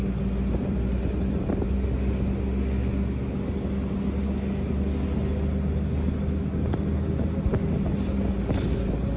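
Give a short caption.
Nova Bus LFS city bus heard from on board.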